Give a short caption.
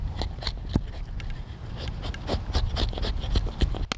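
Hammer blows on a steel dowel-making tube, driving a squared wooden stick down through it to shave it into a round dowel.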